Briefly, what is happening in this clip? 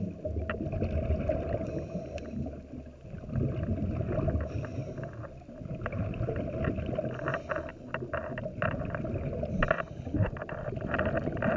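Scuba diver breathing through a regulator, heard underwater: a steady muffled rumble of water.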